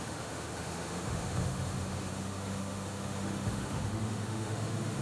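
Cessna 180 Skywagon's six-cylinder Continental O-470 engine and propeller running steadily, heard from inside the cockpit along with the rush of air over the cabin.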